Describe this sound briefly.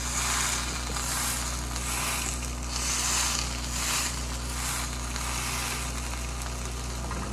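Steak sizzling on the hot grate of an electric indoor grill preheated to about 400 degrees, over a steady low hum.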